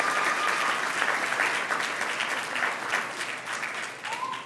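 Audience applauding, thinning out and fading toward the end. A long, steady whistle rings over the clapping at the start and stops about a second in, and a short rising whistle comes near the end.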